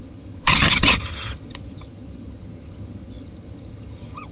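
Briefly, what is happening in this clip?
A gull's long call.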